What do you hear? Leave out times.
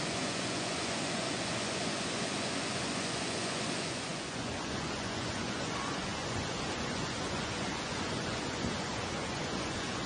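Steady, even rush of a tall waterfall cascading down a rock face, a continuous hiss of falling water with no breaks.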